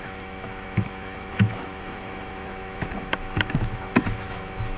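Computer mouse clicking, with scattered sharp clicks and light taps about a second or less apart, over a steady electrical hum.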